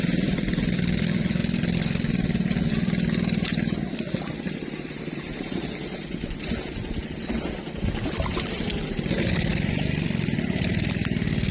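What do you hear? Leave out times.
A small engine running steadily with a low, even hum.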